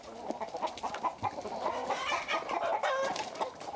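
A flock of domestic chickens clucking, many short overlapping calls throughout.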